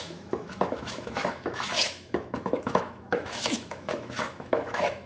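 Pancake batter being stirred with a utensil in a bowl: quick, uneven scraping strokes against the bowl, about two to three a second.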